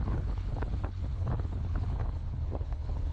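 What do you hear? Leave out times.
Wind buffeting a helmet-mounted camera's microphone at riding speed, over the steady low rumble of a BMW R1200GS's flat-twin boxer engine.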